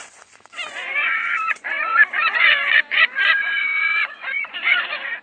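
A loud burst of honking animal calls, many overlapping and wavering in pitch, starting about half a second in and lasting about four and a half seconds with short breaks. It sounds tinny and cut off at top and bottom, like a sound clip laid over the footage.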